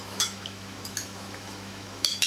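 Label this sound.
cutlery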